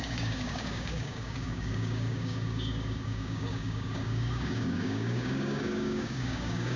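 Tracked armoured vehicle's engine running as it drives and turns, revving up about four seconds in and then holding a steady low drone.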